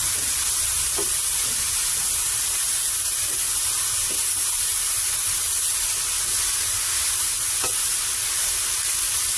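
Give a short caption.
Wooden spatula stirring and scraping grated coconut and pandan leaves in a pan over a steady hiss.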